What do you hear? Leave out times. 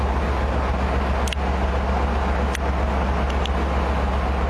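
Steady loud rumble of wind across the microphone on the open deck of a moving ship, mixed with the low drone of the ship's engine, with a few sharp clicks.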